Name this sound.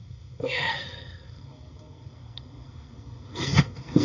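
car interior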